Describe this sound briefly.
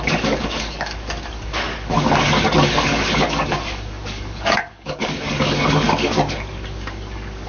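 Water gushing and sloshing in irregular bursts over a steady low machine hum.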